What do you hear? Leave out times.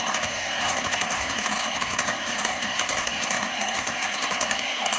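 Electric hand mixer beating egg-white meringue in a glass bowl, mixing in the gel food colouring: a steady motor whine with the beaters whirring.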